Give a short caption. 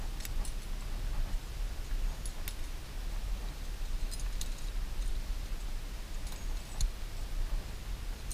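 Wind rumbling on the microphone, with scattered light clicks of climbing gear (rope and karabiners) at a belay.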